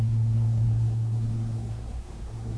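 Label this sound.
humming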